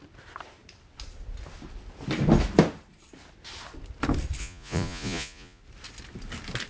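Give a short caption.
Keys jangling among clicks and knocks of handling as the driver's door of a 2002 Dodge Neon is opened.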